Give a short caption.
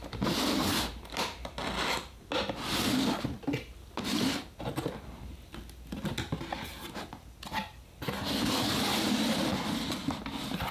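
Cardboard camera packaging being handled and opened by hand, in short, separate rustles, scrapes and crinkles of card and paper.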